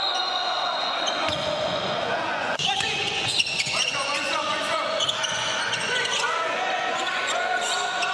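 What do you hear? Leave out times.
Live basketball game sound in a large gym: a ball being dribbled on the hardwood floor, sneakers squeaking and players' voices calling out, all echoing in the hall.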